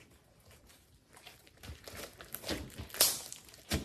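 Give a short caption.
Glossy slime being kneaded, stretched and squeezed by hand: irregular sticky clicking and crackling as it folds and its air pockets pop.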